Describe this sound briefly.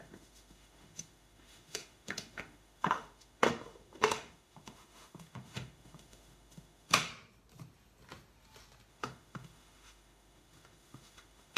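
Ninja food chopper grinding slices of bread into breadcrumbs.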